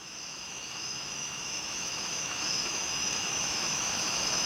Soundscapes > Nature
Thundershower Compilation 94-5 25
A 93 minute compilation of thundershower audio recorded from my condo's deck. The first half hour is from last night (9/4/25). It was an early evening thundershower that had some wind driven rain. The rest of the audio was taken later that night (9/4-9/5/25) from a slow moving rain event that had mild imbedded thunderstorms. The audio mainly consists of rain, wind, cricket chirps, and occasional quiet thunder rumbles. A good deal of the recording has peaks and valleys as the rain kept alternating between showers and drizzle. Recorded with a Zoom H6 Essential recorder. Edited and mixed with AVS Audio Editor.
field-recording, rain, thunder, crickets, thunderstorm, nature, wind